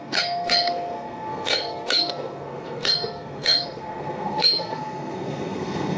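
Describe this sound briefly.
Steel hammer tapping a metal seal driver to seat a grease seal into a caravan brake drum's wheel-bearing hub.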